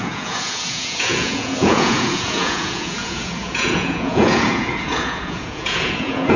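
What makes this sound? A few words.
roll-forming machine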